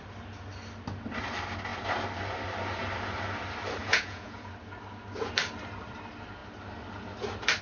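Kitchen knife cutting through a long eggplant onto a plastic cutting board: a few sharp knocks as the blade goes through and hits the board, over a steady low hum.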